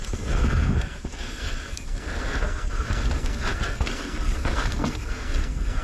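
Mountain bike riding fast down a dirt forest trail: a steady low rumble from the tyres and wind, with many sharp rattles and knocks from the bike over bumps and roots.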